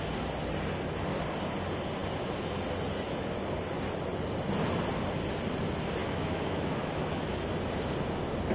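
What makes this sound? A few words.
construction site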